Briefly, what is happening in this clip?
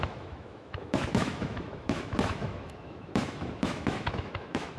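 Aerial firework shells bursting in a rapid volley.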